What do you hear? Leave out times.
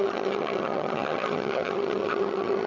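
Insulation blowing machine running: a steady electric-motor hum with irregular clicks, knocks and rasping from the machine.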